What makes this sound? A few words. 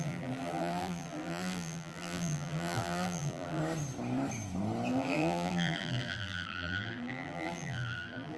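car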